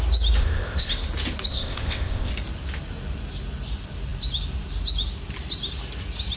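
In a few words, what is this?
bird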